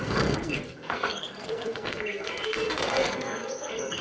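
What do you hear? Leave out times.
Canaries singing.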